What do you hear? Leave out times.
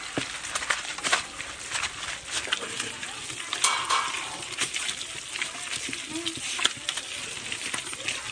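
Masala of dried red chillies, shallots and garlic being ground on a flat stone grinding slab with a hand-held stone roller: rough, repeated scraping and crushing strokes.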